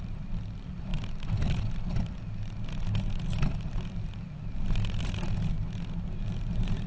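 Pickup truck driving on a bumpy dirt road, heard from its open cargo bed: a steady low rumble with irregular knocks and rattles.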